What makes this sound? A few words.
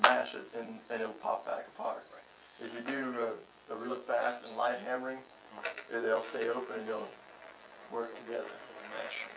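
forge fire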